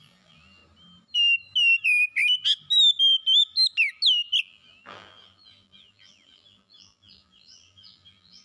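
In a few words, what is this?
magpie-robin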